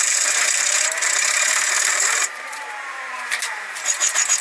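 Hand file rasping on a steel hook clamped in a vise: continuous flat-file strokes for the first half. After a brief quieter gap, round-file strokes start again near the end, worked through the hook's eye.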